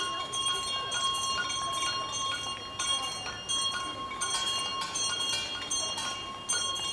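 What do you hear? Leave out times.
People clapping and banging things along the street, a quick uneven run of sharp strokes, over several steady high-pitched tones.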